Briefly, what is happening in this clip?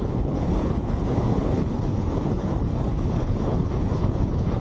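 Steady wind rush on a helmet-mounted microphone while riding a Honda CBR500R at road speed, with its two-cylinder engine running beneath.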